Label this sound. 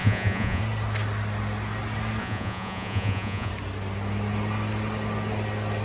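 motor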